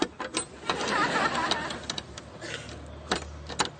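A padlock and sliding metal bolt on a car door being unlocked and worked: a run of sharp metallic clicks and rattles, with a short stretch of denser noise about half a second in and a louder click about three seconds in.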